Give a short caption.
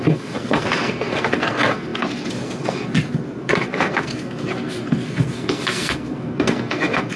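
Plastic LIFX Beam light bars being pulled from their cardboard packaging tray and set down on a tabletop, giving irregular clacks and knocks as they tap against each other and the table, with cardboard rustling in between.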